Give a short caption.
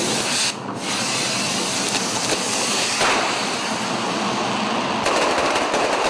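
Firecrackers and fireworks packed on the Florentine Scoppio del Carro cart going off in a dense stream of rapid bangs and crackling.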